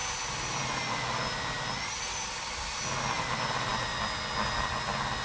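Electric diamond core drill boring with water, its motor running with a steady high whine that dips slightly in pitch now and then as the bit loads up in the cut.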